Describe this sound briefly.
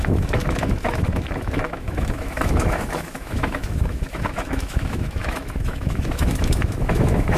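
Mountain bike clattering down a rocky forest singletrack: irregular knocks and rattles from the tyres, frame and chain over stones and dry leaves, with wind rumbling on the microphone.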